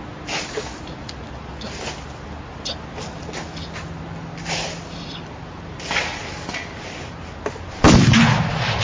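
Several soft, brief rustling sounds, then a sudden loud bang about eight seconds in with a low rumbling tail that dies away over about a second.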